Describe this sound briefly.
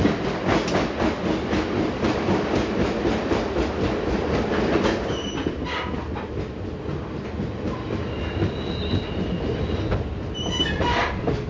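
Passenger train heard from on board, its wheels clicking over the rail joints above a steady rumble.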